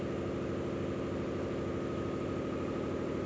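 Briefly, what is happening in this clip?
A steady mechanical hum with a thin high whine above it, even and unchanging throughout, from a running machine such as a motor.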